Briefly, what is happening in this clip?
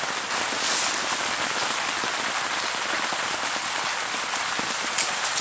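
Heavy rain drumming steadily on the tent, with a few sharp clicks scattered through it.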